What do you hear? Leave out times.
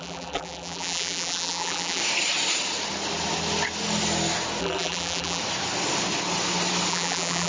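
Road traffic passing on a wet street.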